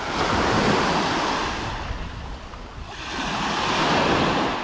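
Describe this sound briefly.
Small waves on Lake Malawi breaking and washing up a sandy shore.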